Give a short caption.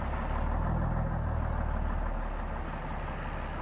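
1961 Mack B-61's Thermodyne 711 diesel engine running as the truck moves at low speed, its revs rising and falling again and again.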